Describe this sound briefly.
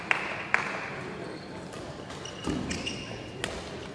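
Sports hall ambience between badminton rallies.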